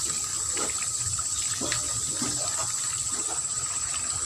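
Outdoor ambience at a small ditch: water gently flowing and trickling, under a steady high-pitched drone, with a few faint small ticks.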